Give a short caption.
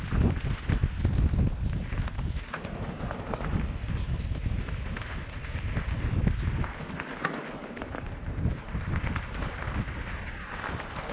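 Mountain bike riding over a rocky dirt trail, heard from a helmet-mounted camera: wind rumbling on the microphone, tyres crunching over loose stones, and the bike rattling with scattered knocks.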